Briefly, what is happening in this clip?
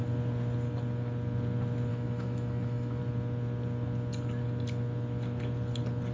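Steady electrical mains hum, with a few soft clicks and smacks of someone chewing ripe papaya.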